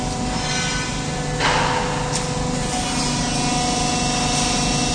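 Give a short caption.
Press brake running: its motor gives a steady hum made of several even tones.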